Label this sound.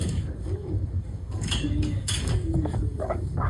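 parrot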